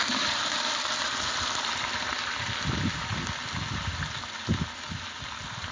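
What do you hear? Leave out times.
Curry leaves, dried red chillies and onions sizzling in hot oil in a large aluminium pot.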